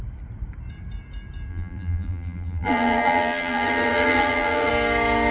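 Diesel locomotive's air horn sounding one long blast of about three seconds, several chime notes at once, starting about halfway through. Under it a bell rings about four times a second.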